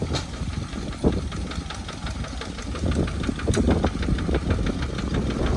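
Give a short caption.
Single-cylinder diesel engines of two-wheel walking tractors running steadily with a fast, even firing beat as they pull trailers.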